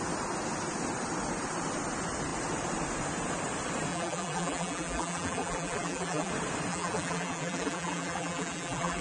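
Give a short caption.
Shallow rocky stream rushing over boulders in small rapids: a steady, even rush of water.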